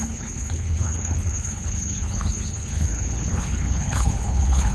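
Insects droning in a steady high-pitched tone, with a few short chirps about two and a half seconds in and a low rumble underneath.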